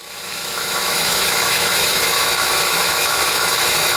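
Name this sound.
electrical discharge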